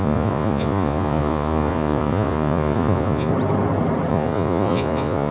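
Attack helicopter flying overhead, its main rotor and turbine engine making a steady drone.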